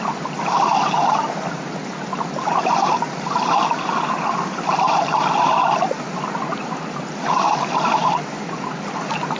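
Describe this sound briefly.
Muffled water heard through an underwater camera.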